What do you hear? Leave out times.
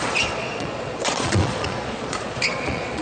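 A badminton rally.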